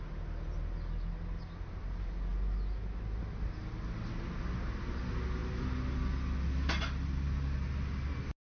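Outdoor street ambience made up mostly of a steady low rumble. A single sharp knock comes about six and a half seconds in, and the sound cuts briefly to silence near the end.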